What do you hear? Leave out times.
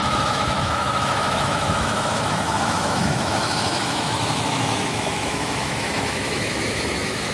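Diesel semi truck pulling a Hammar side-loader trailer.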